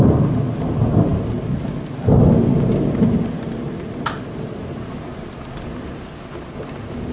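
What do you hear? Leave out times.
Heavy thunderstorm rain pouring steadily.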